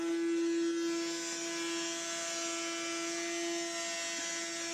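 Small vacuum cleaner running with a steady high whine as its hose picks up dirt and debris. It is switched off right at the end, and its whine begins to fall in pitch.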